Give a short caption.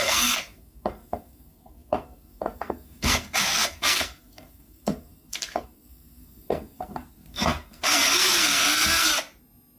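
Black+Decker cordless drill/driver unscrewing hold-down screws from an aluminium plate. The motor whines in about ten short bursts, with small clicks and taps between them.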